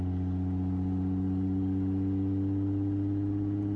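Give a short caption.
Toyota Soarer's single-turbo 2JZ straight-six pulling along at steady revs while being driven.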